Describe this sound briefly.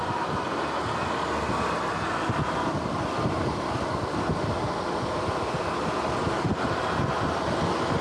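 Electric dirt bike cruising on pavement: a steady motor whine with the chain drive running, over tyre rumble and wind on the microphone. The chain sounds a bit rough, in the rider's words, as if due for maintenance.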